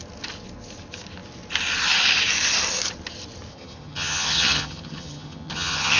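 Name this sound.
knife cutting paper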